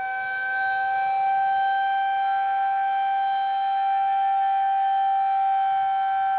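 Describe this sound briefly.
Federal Signal 2001-130 single-phase electromechanical rotating siren sounding its steady Alert tone at close range, loud.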